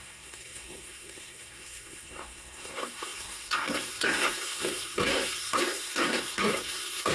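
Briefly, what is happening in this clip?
Garlic, onion and ginger sautéing in a metal pot, sizzling steadily, while a spoon stirs and scrapes, clinking against the pot in clusters of sharp, ringing knocks.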